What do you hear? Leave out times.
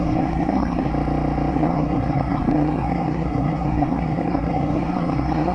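A 2003 Honda CRF450's single-cylinder four-stroke engine idling steadily, at an even pitch with no revving.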